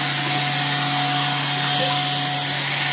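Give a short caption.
Canister vacuum cleaner running steadily: a low hum and a thin steady tone over the rush of air.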